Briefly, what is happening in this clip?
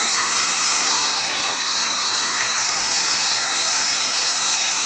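Handheld heat gun running steadily, its fan blowing hot air over painter's plastic to melt it onto a skeleton.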